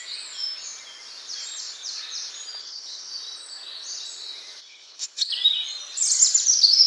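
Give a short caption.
Many birds chirping and twittering in a busy chorus.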